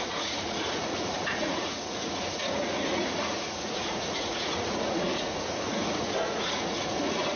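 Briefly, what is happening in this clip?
Masala frying and sizzling steadily in a large metal pot over a gas flame, with a metal ladle stirring and scraping through it.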